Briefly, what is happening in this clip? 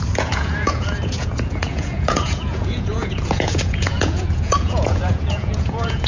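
Pickleball paddles striking the plastic ball and the ball bouncing on the hard court during a rally: a run of sharp pops at irregular intervals.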